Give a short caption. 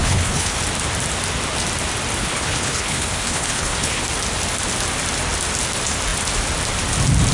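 Steady rain falling on a window, with small drop ticks throughout. Three low rumbles of distant thunder come through it.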